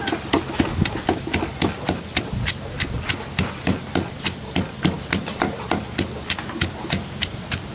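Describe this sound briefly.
Wooden pestle pounding garlic, shallots and red chilies in a wooden mortar.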